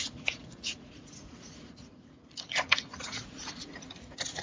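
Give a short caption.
A 90 gsm notebook page being torn out along its perforation: a few short crisp paper crackles, a brief lull.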